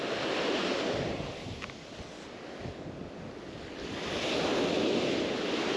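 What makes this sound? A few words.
ocean waves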